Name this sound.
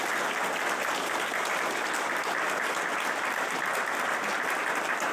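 audience applause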